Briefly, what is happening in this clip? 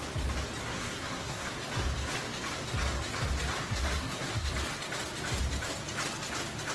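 Flowmaster mail inserter with an SF1 feeder/accumulator/folder running: steady mechanical clatter and clicking from the feed and insert mechanisms.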